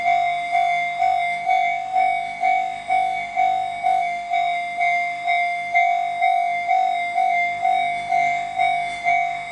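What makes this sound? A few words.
level crossing alarm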